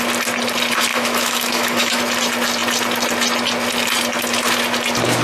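A silicone spatula stirs a thick, thickening kalakand mixture of milk and ricotta in a nonstick pan on low heat, making irregular soft scrapes, clicks and crackles.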